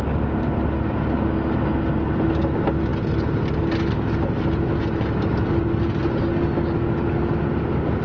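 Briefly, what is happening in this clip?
Road vehicle engine running steadily.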